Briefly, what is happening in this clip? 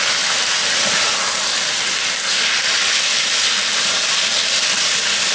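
Chicken liver and onions sizzling steadily in a frying pan while being stirred with a spatula. A few sharp knocks of the spatula against the pan are heard.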